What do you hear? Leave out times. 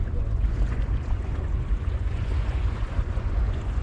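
Wind rumbling on the microphone over open sea, with the hiss of water: a steady low rumble and even noise, no distinct events.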